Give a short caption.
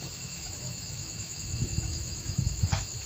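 Crickets chirping in a steady high-pitched trill.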